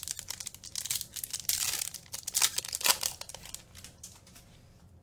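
Plastic wrapper of a Topps Finest trading-card pack being torn open and crinkled by hand: a rapid, irregular run of crackles that thins out after about three seconds.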